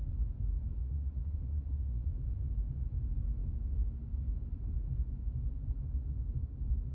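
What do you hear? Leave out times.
Steady low rumble of a car driving along a city street.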